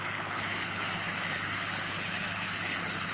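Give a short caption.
New Holland M135 tractor's six-cylinder diesel engine running steadily under heavy load at about 1900 rpm, pulling a single-furrow plough 60–70 cm deep through the soil.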